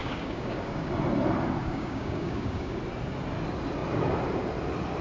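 Jet airliner engine noise at an airport, a steady low rumble that swells and eases, with a brief sharp click right at the start.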